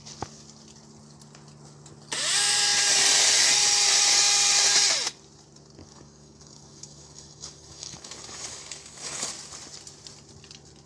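A small handheld electric chainsaw spins up, runs for about three seconds cutting a plum branch, then winds down. Its motor whine rises as it starts and falls as it stops.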